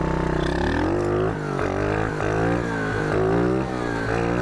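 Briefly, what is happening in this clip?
125cc mini dirt bike's single-cylinder engine running and being revved, its pitch rising and falling again and again as the throttle is blipped.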